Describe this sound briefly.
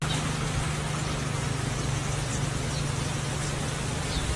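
Outdoor rural ambience: birds chirping now and then in short, high calls over a steady low hum.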